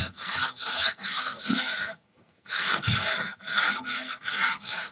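A 220-grit sharpening stone on an Edge Pro guided arm scraping back and forth along a Spyderco Paramilitary 2's steel blade, about two strokes a second, with a brief pause a little after two seconds in. The coarse stone is setting the edge bevel at 23 degrees.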